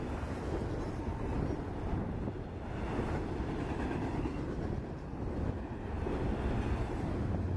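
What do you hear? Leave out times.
Intermodal freight cars rolling past on steel rails: a steady rumble of wheels on track, with wheels clicking over rail joints.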